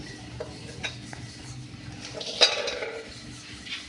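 Wooden rolling pin rolling out stuffed paratha dough on a wooden board: scattered light clicks and knocks as the pin presses and is shifted, with one sharp knock about two and a half seconds in.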